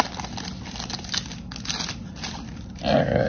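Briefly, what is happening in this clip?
Paper trading cards handled and sorted by hand: soft clicks and slides of card stock as cards are flipped and stacked, over a steady low hum.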